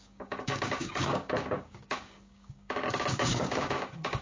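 Kitchen knife shaving and cutting into the soft white husk of a trimmed young coconut on a cutting board. The cutting comes in two runs of quick strokes, one near the start and one about three seconds in.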